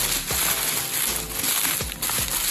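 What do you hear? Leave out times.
Plastic bubble wrap crinkling and rustling in bursts as hands unwrap a CPU cooler from it.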